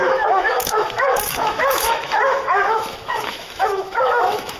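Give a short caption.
A pack of hunting hounds baying and barking at a treed bear, many dogs calling over one another.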